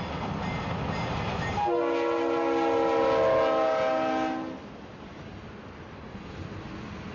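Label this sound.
train horn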